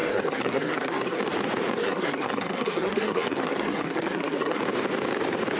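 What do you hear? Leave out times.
Aerial fireworks display: a dense, continuous barrage of shell bursts and crackling.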